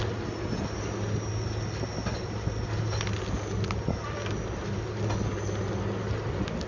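A heavy machine's diesel engine running steadily, with scattered sharp cracks and snaps of wood being broken up, and a thin high whine through the middle.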